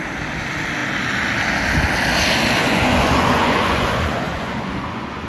Soundscapes > Urban
auto11 copy
car, traffic, vehicle